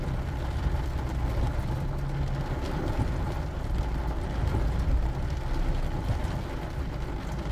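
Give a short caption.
Steady low rumble of a 2018 Ford Transit 250 van's engine and tyres on a wet road, heard from inside the cabin while driving.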